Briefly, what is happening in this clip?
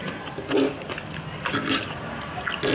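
Fork and knife scraping and clicking against a tray while cutting a soft egg and enoki mushroom omelette: irregular short scrapes and taps.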